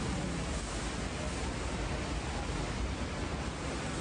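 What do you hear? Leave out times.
Steady, even rushing noise with a low hum underneath: supermarket background din picked up by a handheld phone.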